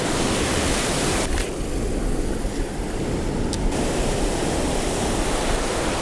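Ocean surf washing and rushing around the feet in the shallows, a steady loud wash of noise.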